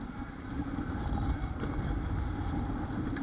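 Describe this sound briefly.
Wind buffeting the microphone on an open sailboat in rough seas, over the steady rush of waves and water along the hull and a continuous low hum.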